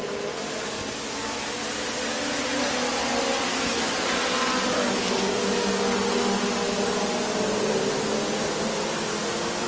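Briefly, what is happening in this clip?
A pack of four-cylinder dirt-track race cars running under green, their engines blending into a drone of several pitches that rise and fall.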